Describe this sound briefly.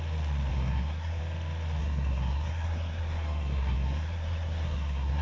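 Diesel engine of a compact track loader running under hydraulic load, its speed sagging and recovering over and over as the machine pushes and shakes trees.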